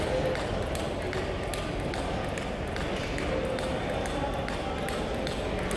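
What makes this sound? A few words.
table tennis ball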